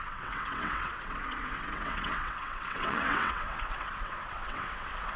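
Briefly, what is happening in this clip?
Dirt bike engine under way on a rough trail, its revs rising and falling several times, with rattling and scraping from the bike over the bumps.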